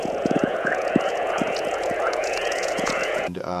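Radio static: a steady, muffled crackling hiss dense with sharp clicks, which cuts off suddenly about three and a half seconds in.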